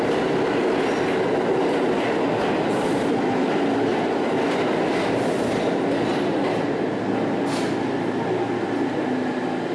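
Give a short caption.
New York City subway train pulling into the station.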